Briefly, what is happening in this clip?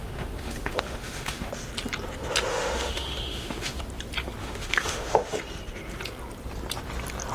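Two people eating with their hands: chewing and mouth smacks with many short, sharp clicks, and fingers squelching through rice and curry on a banana leaf.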